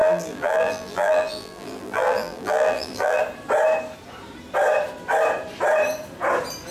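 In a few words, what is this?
puppy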